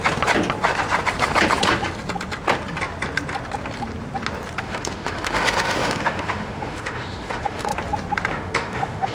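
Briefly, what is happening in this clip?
Quail dustbathing in a plastic tray of sand.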